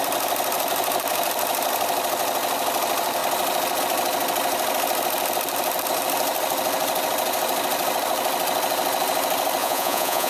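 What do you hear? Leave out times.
Bernina sewing machine stitching fast and steadily during free-motion quilting, the needle running at a rapid even rate.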